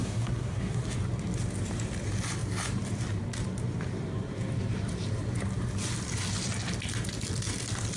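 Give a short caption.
Wet sponges soaked with a thick Comet cleanser and Pine-Sol paste being squeezed and crushed in rubber-gloved hands, with constant crackly squishing as the paste and foam pop. A steady low hum sits underneath.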